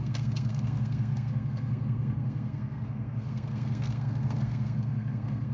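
A boat's engine running steadily under way, a low even drone with a fine rapid pulse, with water and wind hiss over it.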